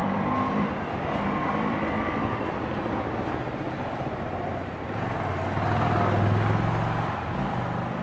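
Street traffic noise: a steady hum of vehicles with a low engine sound that grows loudest about five and a half to six and a half seconds in, as a vehicle passes.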